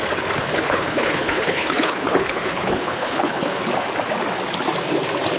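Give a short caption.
Shallow snowmelt creek trickling and running over sandstone rocks, a steady even wash of water.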